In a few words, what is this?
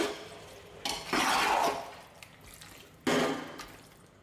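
ladle stirring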